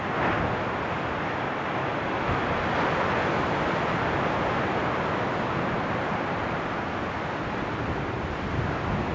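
Steady wind buffeting the microphone, mixed with the rush of sea surf.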